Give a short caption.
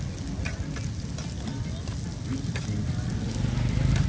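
Corn kernels sizzling as they are stir-fried in a large metal pan, with a metal spatula scraping and tapping against the pan.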